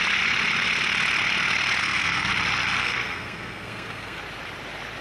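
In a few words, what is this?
seaplane engine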